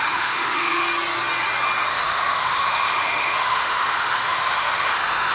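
Small handheld hair dryer running steadily, blowing wet acrylic paint across a canvas.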